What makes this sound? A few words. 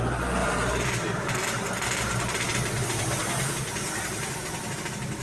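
engine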